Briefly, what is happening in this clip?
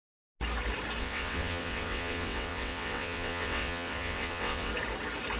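Tap water running steadily, as when filling a sink or basin.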